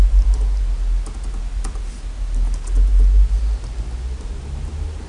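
A few light keystrokes on a computer keyboard, over a steady low hum.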